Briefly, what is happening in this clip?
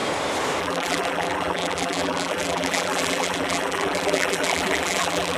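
Empty autorack freight cars rolling past at speed: the steady noise of steel wheels running on rail, with a faint high wheel squeal.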